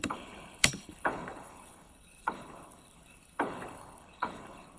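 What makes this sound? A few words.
air rifle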